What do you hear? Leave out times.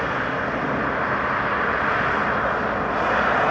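Airbus A300-600ST Beluga's twin General Electric CF6-80C2 turbofans running at taxi power as the aircraft lines up on the runway.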